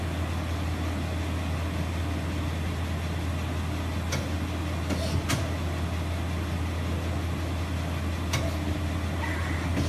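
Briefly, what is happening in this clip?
Steady low machine hum with a constant background whir.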